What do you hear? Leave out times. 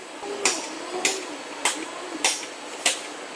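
Small angle grinder spinning in short bursts, sanding paint off spots on a steel car quarter panel down to bare metal.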